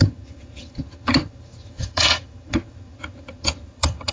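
Small clicks and taps of LEGO plastic parts as a minifigure's air-tank piece is worked off its neck and the head is handled, about half a dozen separate clicks, one slightly longer scrape about two seconds in.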